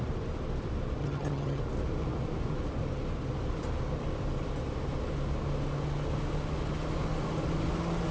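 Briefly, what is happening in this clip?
VW GTI MK5's turbocharged 2.0-litre four-cylinder engine under hard acceleration, heard from inside the cabin over loud wind and road noise. The engine note rises as the car gathers speed.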